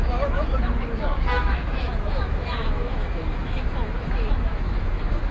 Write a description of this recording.
Sitting on the roadside, outside of the coffee shop, The Bund (Wai Tan), The pedestrian, Traffic Sound, Binaural recording, Zoom H6+ Soundman OKM II